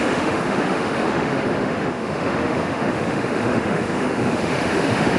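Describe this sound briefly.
Wind buffeting the microphone over small waves on choppy water: a steady rushing noise that swells and eases, with no engine or horn standing out.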